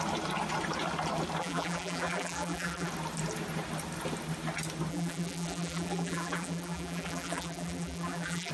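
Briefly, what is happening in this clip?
Thick sweet-and-sour sauce stirred in a non-stick wok with a metal spoon and a silicone spatula: faint wet sloshing and scattered soft clicks of the utensils, over a steady low hum.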